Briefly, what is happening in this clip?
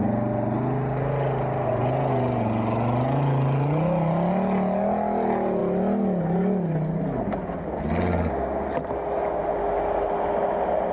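UAZ-469 off-road vehicle's engine revving up and down under load on rough dirt.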